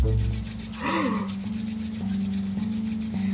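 Pencil scratching on paper in quick, even strokes over a steady low hum, with a low rumble at the start and two short sliding pitched sounds, about half a second in and near the end.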